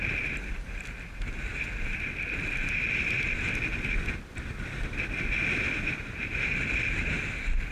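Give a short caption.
Strong wind buffeting an action camera's microphone: a steady rushing hiss over low rumbling gusts, with a few low thumps.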